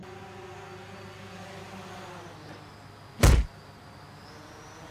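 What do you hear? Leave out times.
Amazon Prime Air multirotor delivery drone's propellers humming steadily.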